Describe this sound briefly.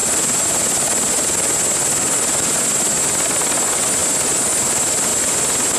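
Turbine helicopter running on the ground with its rotor turning: a loud, steady high turbine whine over rotor and engine noise.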